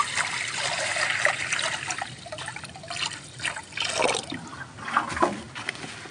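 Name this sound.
pouring water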